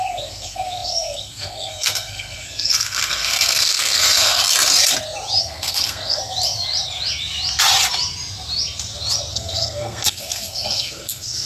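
Banana leaf being sliced on a boti blade: a rustling, tearing slice lasting about two seconds, then a few crisp snaps as pieces are cut off. Small birds chirp repeatedly in the background.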